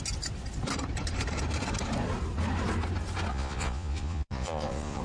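Short clicks and knocks of a small propane cylinder being fitted to a Martin two-burner camp stove and the stove's metal lid being lifted open. Under them runs a steady low rumble.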